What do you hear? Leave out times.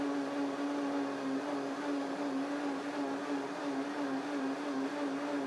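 Vitamix blender running at full speed, blending a green fruit-and-vegetable juice with a loud, steady whir.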